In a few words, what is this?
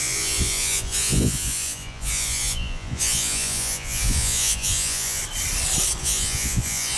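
spray can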